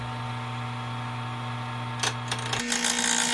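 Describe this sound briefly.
Small wood lathe switched on and running with a steady motor hum.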